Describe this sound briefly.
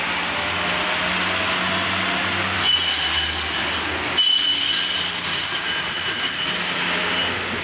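Bombardier Talent diesel railcar approaching and passing: engine and rail noise grow steadily louder, with a rising whine.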